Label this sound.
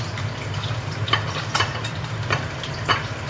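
spatula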